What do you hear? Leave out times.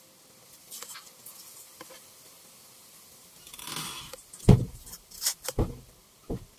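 Kitchen knife cutting red onion on a chopping board.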